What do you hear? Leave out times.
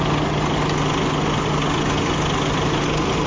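Road vehicle engines idling steadily, a lorry among them, with a low steady hum.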